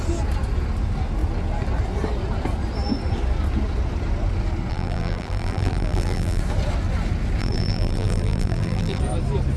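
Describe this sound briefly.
Busy city street ambience: a steady low rumble of road traffic, buses included, under the chatter of a crowd of pedestrians.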